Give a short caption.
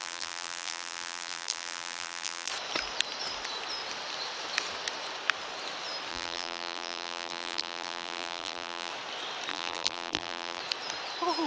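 Steady rain falling, with scattered sharp drips.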